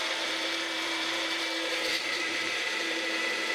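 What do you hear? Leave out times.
Bullet-style personal blender grinding dried lemon zest and pepper.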